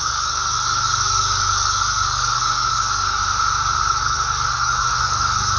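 Brood X periodical cicadas chorusing in the trees: a loud, unbroken drone with a second, higher hiss above it.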